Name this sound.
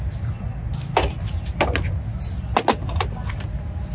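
handling noise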